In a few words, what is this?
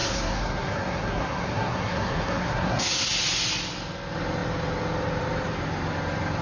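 baling press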